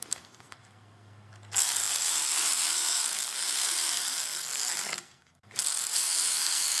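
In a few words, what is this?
electric ratchet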